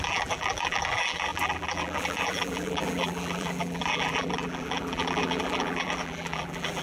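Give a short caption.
Mountain bike being ridden over rocky trail: quick irregular ticks and rattles from the tyres and bike.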